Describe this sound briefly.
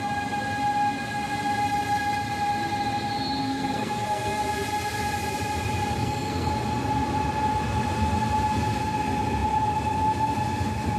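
ICE 3neo high-speed electric train pulling away from the platform. Its traction drive gives a steady whine that slowly rises in pitch as it gathers speed, and a heavy wheel rumble swells as the carriages roll past.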